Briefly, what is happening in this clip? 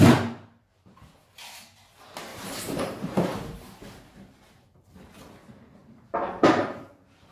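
Polystyrene foam packing and a cardboard box being handled while a bandsaw is unpacked: rustling, scraping and scattered knocks.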